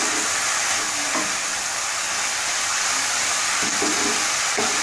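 Chopped mixed vegetables sizzling steadily in a pan as they are stirred and sautéed on medium flame, softening before water is added, with a few short knocks as they are stirred.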